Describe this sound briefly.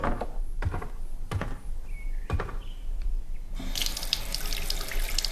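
Water at a sink: a few separate splashes.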